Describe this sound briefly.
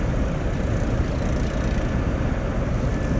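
Steady rumble of a New Shuttle rubber-tyred people-mover train running slowly past on its elevated guideway, with a thin high whine that comes and goes.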